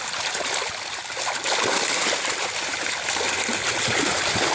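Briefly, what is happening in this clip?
Large fish thrashing in a hauled-in net in shallow water: continuous churning and splashing with sharper splashes throughout.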